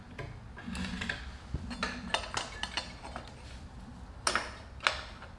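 Light metal clinks and knocks from motorcycle rear-wheel parts being handled and fitted: the wheel, brake disc and caliper. Two sharper knocks come about four seconds in.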